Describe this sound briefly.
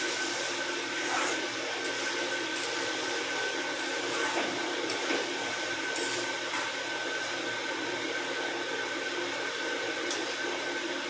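Brinjal masala frying in a steel kadhai over a gas flame: a steady hiss, with a few light scrapes and knocks of the spatula against the pan.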